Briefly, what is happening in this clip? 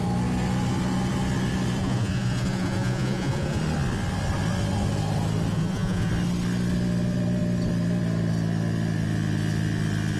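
Motorcycle engine of a homemade three-wheeled vehicle running as it drives, its pitch rising and falling several times with the throttle and gear changes.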